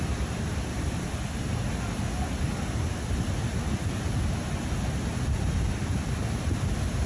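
Ouzoud Falls, a tall waterfall, pouring into its plunge pool close by: a loud, steady rush of falling water with a deep rumble underneath.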